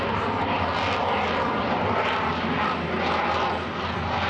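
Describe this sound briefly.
F-22 Raptor fighter jet's twin turbofan engines, loud and continuous as the jet flies its display.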